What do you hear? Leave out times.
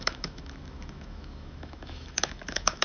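Soft keyboard typing: scattered key clicks.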